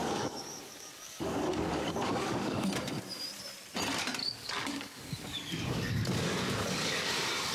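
Loud grinding, rasping noise from an old wooden attic wheel mechanism, coming in several stretches, with cracking as the ceiling plaster around the chandelier mounting begins to split.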